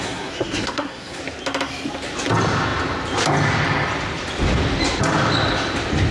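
Squash rally: a series of sharp cracks as the ball is struck by the rackets and hits the walls, with players' feet thudding and scuffing on the court floor.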